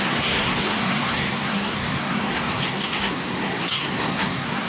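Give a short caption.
Yakisoba noodles with cabbage and pork sizzling on a hot steel teppan griddle: a steady frying hiss with scattered sharp clicks of a metal spatula.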